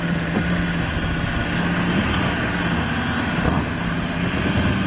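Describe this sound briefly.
Ford Everest's diesel engine working hard under load up a rocky climb, its wheels spinning and scrabbling on loose dirt and stones.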